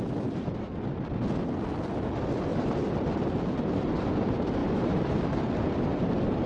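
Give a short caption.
Wind buffeting the microphone over the steady running noise of a harbour ferry under way: its engine and water rushing past the hull. The noise stays steady throughout, heaviest in the low end.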